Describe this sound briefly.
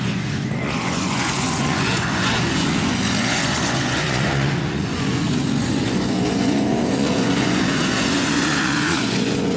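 MX2-class motocross motorcycles racing past on a dirt track, their engines revving up and dropping off again and again as the riders accelerate and shift.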